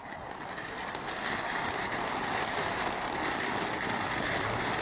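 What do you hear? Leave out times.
Ground fountain firework going off.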